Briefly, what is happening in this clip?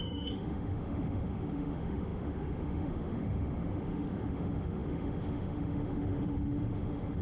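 Diesel multiple unit running steadily along the track, a constant engine drone with wheel and rail noise heard from the cab.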